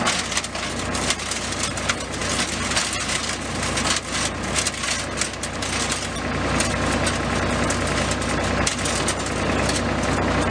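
Tractor-PTO-driven Goossen wood chipper running, with a dense, continuous crackle and clatter of wood being chewed up over the steady hum of the tractor engine. The low engine hum drops away near the end.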